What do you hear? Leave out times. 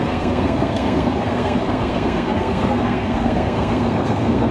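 Express train with an Indian Railways WAP-7 electric locomotive passing at speed.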